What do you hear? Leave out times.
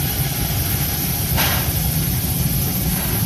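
C11 325, a C11 tank steam locomotive, standing with steam up.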